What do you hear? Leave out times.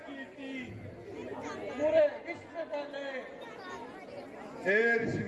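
Speech: a man talking, with the chatter of other voices around it.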